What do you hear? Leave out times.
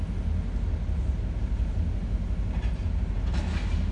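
Steady low engine rumble, heard from inside a vehicle cab, with scrap metal clanking and crashing as a scrapyard crane handles a trailer load.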